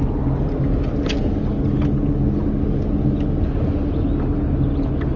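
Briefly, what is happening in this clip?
A boat's engine running steadily, a low even hum under wind and water noise, with a couple of faint clicks.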